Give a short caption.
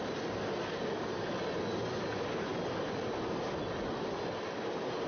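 Empty oil tank cars of a freight train rolling by: a steady, unbroken noise of steel wheels running on the rails, with faint clicks.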